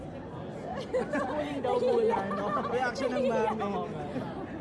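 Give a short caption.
Speech only: several voices talking over one another in a large, echoing hall, with background chatter.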